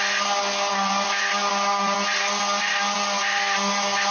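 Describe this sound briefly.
Electric palm sander running steadily on a wooden panel: a constant motor hum.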